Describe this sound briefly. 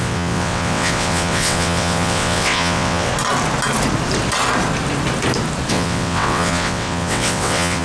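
Breaded cheese croquettes deep-frying in a vat of oil: a steady sizzle of bubbling oil, broken now and then by sharp knocks.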